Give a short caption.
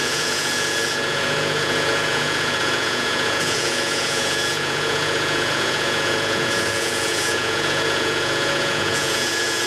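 A few light clicks and taps of metal hilt parts being fitted by hand.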